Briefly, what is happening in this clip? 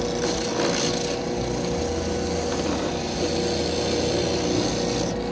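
Drill press running with a size 21 bit that is dragged sideways through a carbon fibre plate to cut a slot. The motor gives a steady hum under the scraping grind of the bit in the carbon.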